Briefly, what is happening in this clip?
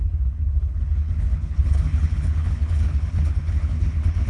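Square-body Chevrolet pickup's cammed engine idling with a loping idle from an aggressive camshaft, a steady deep exhaust pulse throughout.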